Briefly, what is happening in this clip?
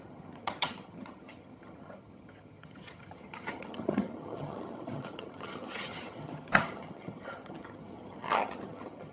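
Plastic case of an Elecom TK-FDM063BK wireless keyboard being handled and turned over on a cardboard sheet: a series of separate knocks and clatters, about half a dozen, with light rustling between them.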